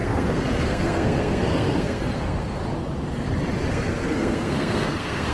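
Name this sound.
ocean waves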